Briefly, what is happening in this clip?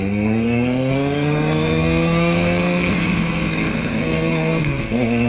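Motorcycle engine accelerating.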